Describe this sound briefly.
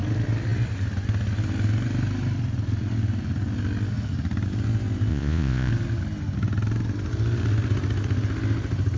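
Small motorcycle engine running at low revs as the bike labours through deep mud.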